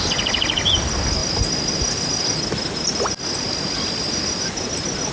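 Steady high-pitched insect trill with a short bird trill about half a second in.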